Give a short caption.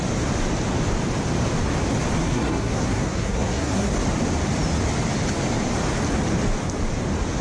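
Steady wind buffeting the microphone over the wash of surf against the jetty rocks.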